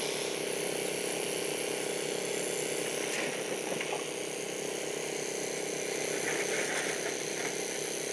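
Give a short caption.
Hyundai 215L crawler excavator's diesel engine running steadily as the machine digs, with occasional clanks and rattles of rock.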